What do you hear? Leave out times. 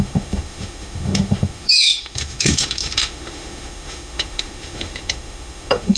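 Clicks, taps and rubbing from handling fret wire and a plier-style fret-press tool on a guitar fingerboard.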